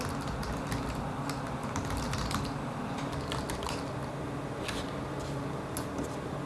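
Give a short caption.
Fingers typing on a Dell laptop keyboard: quick, irregular key clicks, some harder than others, over a faint steady low hum.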